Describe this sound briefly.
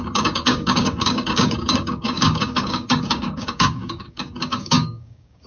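Steel tapered collet clicking against the lathe's headstock spindle nose as it is pushed and turned into its seat by hand: a run of irregular metallic clicks.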